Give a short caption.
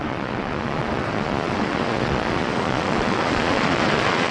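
Sea surf breaking against the foot of chalk cliffs.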